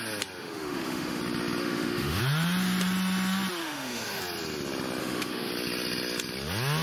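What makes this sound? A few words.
chainsaw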